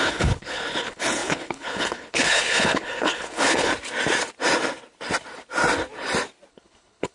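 A runner's footsteps on a rocky dirt trail and hard breathing, in uneven bursts about twice a second, pausing for about a second near the end apart from a single click.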